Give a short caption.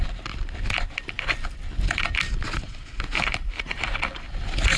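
Footsteps crunching and scraping in deep snow at an uneven pace, with occasional low thumps on the microphone of a body-worn camera.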